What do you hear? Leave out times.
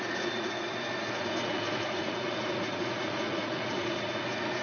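Rockland 19-inch gear-head engine lathe running, with its 7.5 kW motor and spindle turning: a steady mechanical whine of several tones over a dense machine noise.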